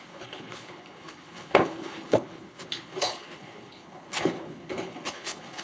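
Sharp clicks and knocks of a camera and its metal mount being handled and taken off the boom of a scissor-arm microphone stand, about six hard contacts, the loudest about one and a half seconds in.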